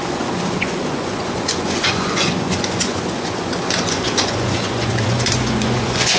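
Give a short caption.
Light clicks and scratches of wire being handled and threaded by hand around a wooden broom handle.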